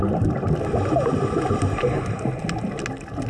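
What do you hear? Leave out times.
A scuba diver's breathing heard underwater.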